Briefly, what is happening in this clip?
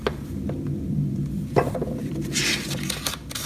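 Paper rustling as fingers handle and lift the thin pages of a small A6 Canson sketchbook.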